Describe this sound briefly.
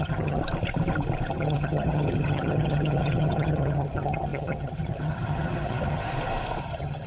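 Underwater sound from a scuba dive.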